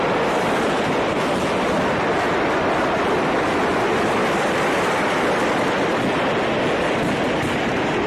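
Stock of Diwali firecrackers going off together in a burning stall: a loud, steady crackling roar with no single bang standing out.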